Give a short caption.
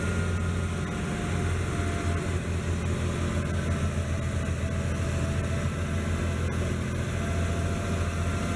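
Schlüter Profi Trac 3500 TVL's 320 hp turbocharged, intercooled MAN diesel running steadily under load while pulling a disc harrow, heard from inside the cab.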